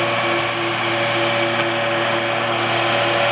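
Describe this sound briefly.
John Deere 250D Series II articulated water truck's diesel engine running steadily under the hiss of its water cannon spraying.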